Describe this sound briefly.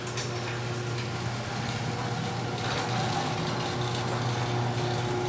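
Electric garage door opener raising a ribbed metal sectional shop door.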